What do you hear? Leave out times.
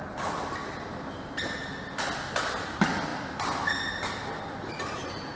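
Badminton rally: a string of sharp racket-on-shuttlecock hits at irregular intervals.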